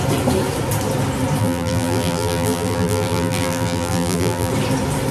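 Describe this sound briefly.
Kitchen chimney (range hood) fan running with a steady hum, over the hiss of fish frying in olive oil in a pan, with light crackles now and then.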